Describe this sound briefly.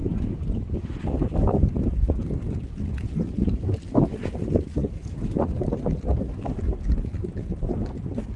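Wind buffeting the microphone in irregular gusts, a rough low rumble with no steady tone.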